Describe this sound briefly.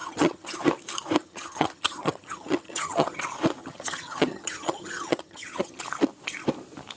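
Soft, snow-like ice being crunched and chewed in the mouth.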